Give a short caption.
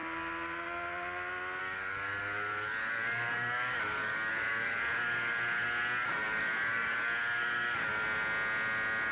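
Yamaha R6 inline-four sport-bike engine heard on board, held at steady revs through a long leaned-over corner.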